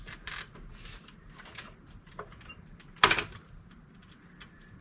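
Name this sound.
tools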